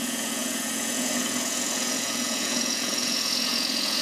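Half-inch bowl gouge hollowing a wooden bowl spinning on a wood lathe at about 1300 RPM: a steady hiss of the cut, its pitch slowly falling, over a low hum.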